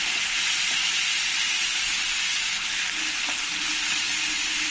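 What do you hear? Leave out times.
Pieces of snakehead fish frying in hot oil in a pan, giving a steady, even sizzle.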